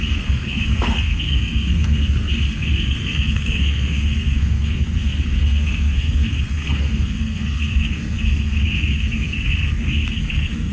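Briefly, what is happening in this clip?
Chorus of insects in the flooded plantation, a high pulsing chirr that runs on steadily over a low, continuous rumble.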